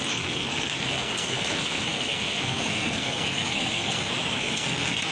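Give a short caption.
Hailstones drumming on a conservatory's twin-wall polycarbonate roof and windows: a dense, steady pattering clatter that keeps up without a break.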